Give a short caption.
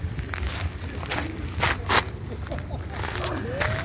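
Outdoor background: distant voices and footsteps over a low rumble.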